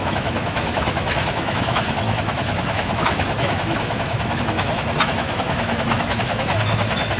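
Case steam traction engine running while standing still: a steady mechanical noise, with two sharp clicks about three and five seconds in.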